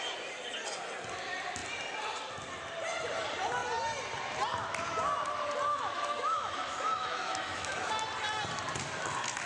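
Basketballs bouncing on a hardwood gym floor, with a steady din of voices in the hall and short high calls or squeaks in the middle stretch.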